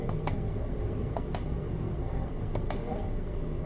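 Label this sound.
computer mouse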